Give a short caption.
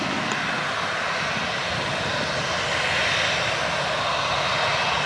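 Boeing 737-800's CFM56-7B turbofan engines running at idle while the jet holds short of the runway: a steady jet hiss that grows slightly louder.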